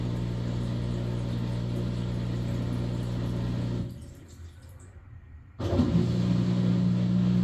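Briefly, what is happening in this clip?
Maytag washing machine running with a steady motor hum.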